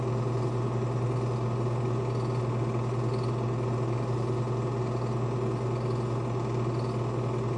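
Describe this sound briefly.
Film projector running: a steady mechanical whirr with a constant low hum and a faint regular clatter, unchanging throughout.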